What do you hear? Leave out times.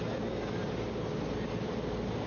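Catamaran fishing boat under way: the steady drone of its engines under a constant rush of wind and water.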